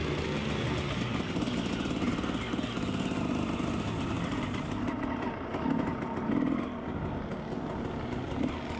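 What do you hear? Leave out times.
KTM EXC 300 two-stroke enduro motorcycle ridden hard along a dirt trail, the engine revving up and down repeatedly with throttle and gear changes.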